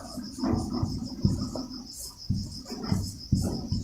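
Marker pen writing on a whiteboard in short, irregular strokes and scrapes. Behind it, an insect chirps in a fast, even, high-pitched pulse.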